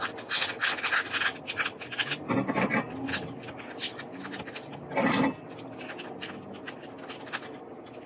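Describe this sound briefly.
Raw lobster tail shells being cut and pried open by hand and with a handheld plastic shell cutter.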